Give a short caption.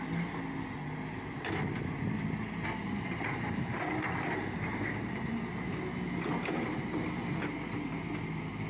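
Heavy earthmoving machinery running steadily: the diesel engines of a dump truck, bulldozer and excavators hum together.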